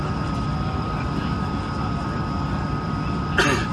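Steady cabin noise of an Airbus A220-300 on approach, heard from inside the cabin: a low rumble of airflow and its Pratt & Whitney PW1500G engines, with a steady high tone running through it. A short, sharp sound cuts in near the end.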